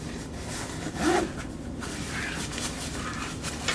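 Nylon backpack being handled: fabric rustling, a zipper being worked, and a few light knocks as the bag is turned over.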